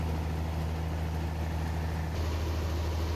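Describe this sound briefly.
Sawmill machinery running with a loud, steady low drone while a large trembesi log is being cut.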